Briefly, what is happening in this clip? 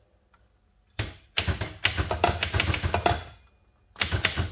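Olivetti M20 manual typewriter being typed on: bursts of rapid key strikes, each a sharp clack, separated by short pauses between words and lines, with the carriage returned to start new lines.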